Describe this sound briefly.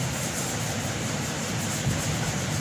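Pencil rubbing and scratching on a paper pad as a drawing is sketched, over a steady background noise.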